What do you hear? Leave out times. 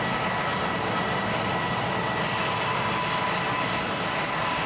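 An Airbus A320-family airliner's twin turbofan engines at takeoff thrust as it lifts off and climbs away.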